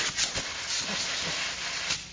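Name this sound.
hiss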